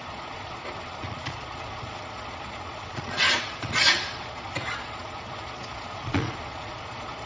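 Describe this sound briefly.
Mixed vegetables and mushrooms sizzling quietly in a metal pot on a hotplate.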